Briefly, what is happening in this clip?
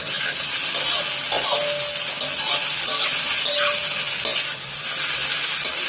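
Fried tofu sizzling in a frying pan while it is stirred and scraped with a cooking utensil, with frequent clicks and taps of metal on the pan and a few short rings.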